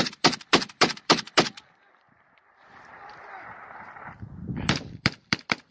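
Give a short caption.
Gunfire very close by.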